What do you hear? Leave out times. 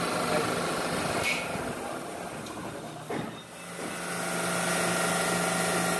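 Multi-stage high-pressure breathing-air compressor running loudly and steadily on a test run to diagnose a fault.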